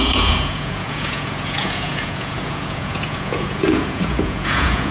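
A spatula knocking and scraping against a kadhai at the start, then a glass lid set down on the pan a little under four seconds in, over a steady low hum.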